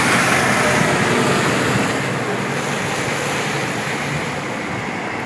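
Wind blowing as a steady rushing hiss, strongest at the start and easing off gradually.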